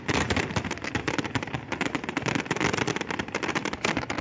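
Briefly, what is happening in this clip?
Fireworks display: a dense, continuous barrage of bangs and crackles from aerial shells and ground fountains.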